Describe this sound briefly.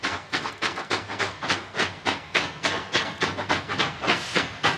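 Steam locomotive working hard on a runby.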